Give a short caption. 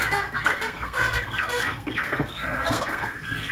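A flock of brown laying hens clucking and calling, many short calls overlapping one another at an even level.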